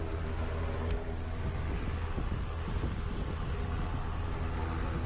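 Single-engine light aircraft's piston engine and propeller running loud and steady, heard from inside the cabin with the side door open.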